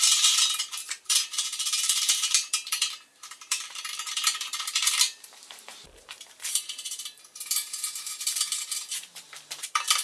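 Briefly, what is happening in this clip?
Small steel parts clinking and rattling against a steel rear bumper as brackets, bolts and a latch are handled and fitted by hand. The rattling comes in stretches broken by short pauses.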